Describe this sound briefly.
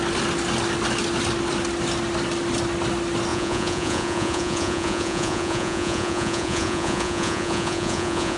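Smyth Freccia 150 L book-sewing machine running: a steady hum under a fast mechanical clatter.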